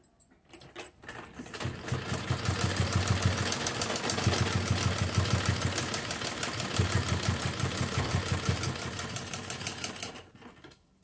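Domestic sewing machine stitching a seam through layered cotton fabric: a fast, even clatter of needle strokes that starts about one and a half seconds in, runs steadily, and slows to a stop near the end.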